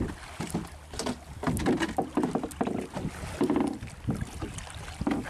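Wind buffeting the microphone and sea water slapping and washing against the hull of a small boat as it rocks on choppy water, with scattered knocks and clicks.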